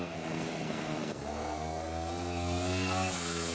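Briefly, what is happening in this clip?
Two-stroke chainsaw engine driving a small homemade moped under way, its note rising and dipping as the throttle is opened and eased several times.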